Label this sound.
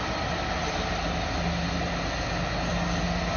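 freight train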